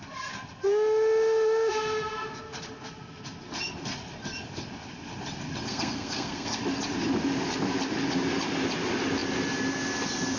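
A steam locomotive sounds its whistle once, a loud chime lasting about a second. The locomotive then draws near and passes close by, with clicking and clanking running noise and a hiss of steam that grows louder.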